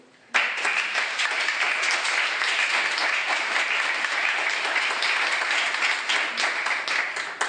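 Audience applauding: dense clapping that breaks out suddenly about half a second in, holds steady, and dies away just before the end.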